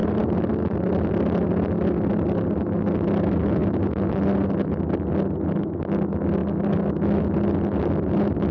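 A mountain bike being ridden: wind rushes over the microphone, and the tyres give a steady rolling hum that dips a little in pitch about five and a half seconds in.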